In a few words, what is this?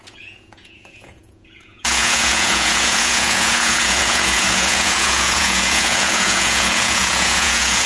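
hand mixer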